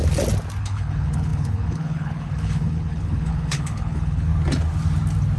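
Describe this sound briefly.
Semi truck's diesel engine idling with a steady low rumble.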